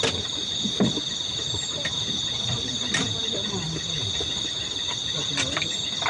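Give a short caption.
Crickets and other night insects chirring in a steady, high, even drone, with a few soft clicks and taps scattered through.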